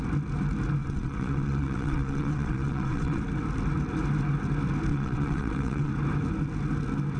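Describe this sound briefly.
Steady wind rush and tyre road noise on a bike-mounted camera microphone, with a road bicycle moving at about 26 mph.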